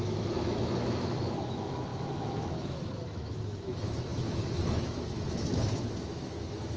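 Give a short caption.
Inside the cab of a loaded Isuzu tractor-trailer truck on the move: the diesel engine running, with steady road and cab noise.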